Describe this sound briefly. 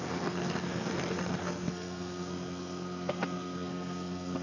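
Small boat's outboard motor running steadily at speed, a constant engine drone.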